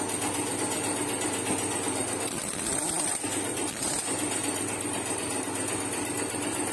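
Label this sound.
impact wrench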